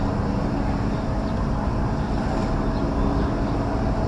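A steady mechanical hum over a low rumble, with an unchanging pitch, like an engine running.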